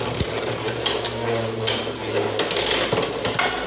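Two Beyblade X spinning tops whirring in a plastic stadium, with a string of sharp, irregular clacks as they strike each other and the stadium walls.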